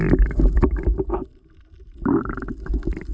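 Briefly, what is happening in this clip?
Water sloshing and gurgling around a diver's camera at and below the surface, with a constant low rumble and many small knocks and clicks as the camera and catch bag are handled.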